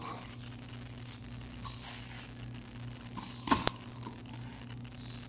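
Knife cutting apart raw chicken pieces on a plastic cutting board: faint soft cutting and handling sounds, with one sharp knock of the blade against the board about three and a half seconds in.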